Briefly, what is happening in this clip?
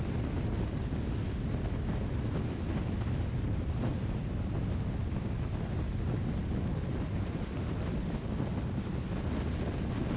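Steady wind buffeting the microphone of a car driving along a highway, a heavy low rumble mixed with road noise.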